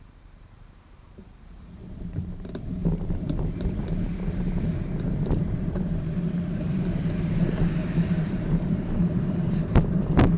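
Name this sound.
wind noise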